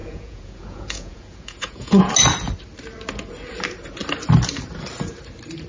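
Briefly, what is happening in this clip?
Small fine-tipped craft scissors snipping close around a little embellishment: a run of quiet, irregular snips and clicks.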